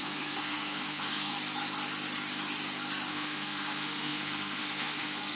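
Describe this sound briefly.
Aquarium water pump running steadily, a constant hum under the hiss of circulating water.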